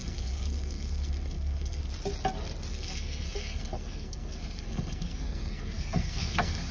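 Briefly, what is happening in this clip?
Red velvet batter sizzling on a hot bubble-waffle iron as it is poured, over a steady low hum.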